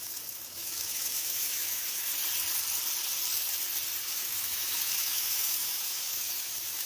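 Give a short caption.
Dosa batter sizzling on a hot tawa as it is spread thin with a ladle and crisps.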